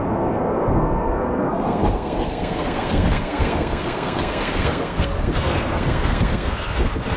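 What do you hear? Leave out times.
Whitewater rushing and splashing around a kayak on a steep creek, with wind noise on the microphone.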